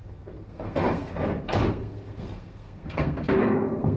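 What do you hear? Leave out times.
A series of knocks and clunks on sheet metal as the galvanized stovepipe and the top of the sheet-metal wood stove are handled.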